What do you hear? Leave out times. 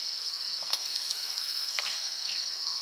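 Steady high-pitched drone of insects chirring.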